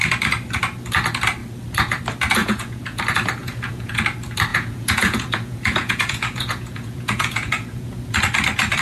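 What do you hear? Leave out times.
Continuous fast typing on a 2003 first-generation Matias Tactile Pro keyboard with Alps SKBM gray switches.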